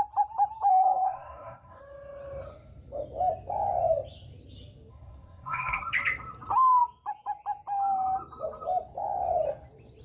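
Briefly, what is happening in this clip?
Zebra dove (Bangkok-type perkutut) singing.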